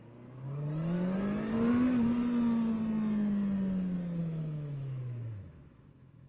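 Honda CBR650R's inline-four engine running steadily, then speeding up over about a second and a half and winding down slowly back to a steady low running speed.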